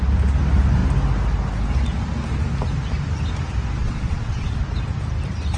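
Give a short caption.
Asil chickens pecking grain off muddy ground, their beaks giving a few faint, scattered taps over a steady low rumble and hiss.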